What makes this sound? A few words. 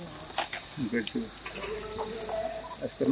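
insects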